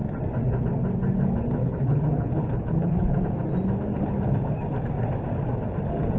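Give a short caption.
Miniature steam train pulling away and its carriages rolling past.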